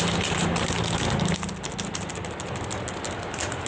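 Clear plastic bags of fishing lures crinkling and rustling as they are handled. A dense run of crackles fills the first second and a half, then they thin out to scattered ones.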